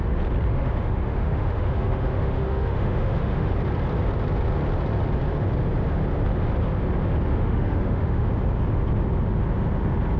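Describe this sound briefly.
Steady wind rush and road noise from a vehicle moving along a street, strongest in the low rumble, with a faint steady engine tone underneath.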